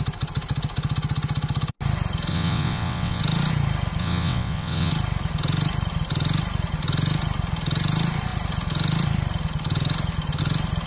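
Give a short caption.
Hero Splendor Plus's 100cc single-cylinder four-stroke engine running steadily, with the crank noise that the mechanic blames on wear in the crank's pin and engine bearings.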